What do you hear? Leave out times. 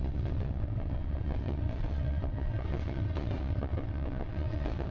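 Freight cars of a long CN train, gondolas and autorack cars, rolling past close by: a steady low rumble with the wheels clicking over the rail joints.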